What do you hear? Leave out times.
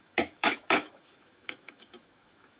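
Hammer striking a pin punch to flatten the bent tab of the lock washer on the clutch nut of a Minarelli AM6 engine, freeing the nut to be undone. The strikes are sharp metal taps in three short runs.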